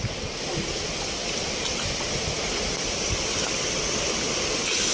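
Water of a shallow stream with a person wading through it shin-deep, the water sloshing around the legs; a louder splash near the end.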